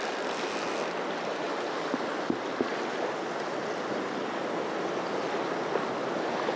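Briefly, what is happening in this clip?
Fast-flowing river water rushing steadily past the bank.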